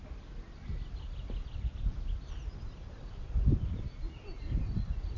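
Outdoor ambience in a town square: small birds chirping in the trees over a steady low rumble, with a few brief low sounds in the second half.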